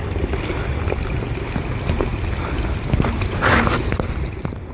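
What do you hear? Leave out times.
Steady low rumble and hiss of outdoor background noise.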